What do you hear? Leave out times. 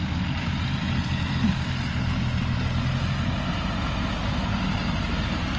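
Thaco Foland diesel truck loaded with acacia logs creeping down a steep forest track, its engine running steadily and growing louder as it comes closer.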